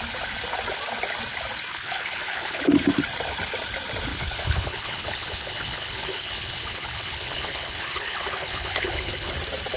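Water from a garden hose running steadily into a plastic basin, splashing as it fills. One sharp knock about two and a half seconds in.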